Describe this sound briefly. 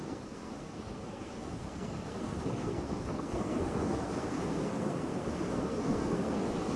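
Wind buffeting the microphone: a rushing, rumbling noise that swells and eases in gusts.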